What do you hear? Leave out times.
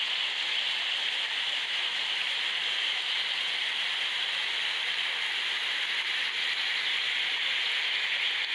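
Steady rushing of a shallow stream running over rocks.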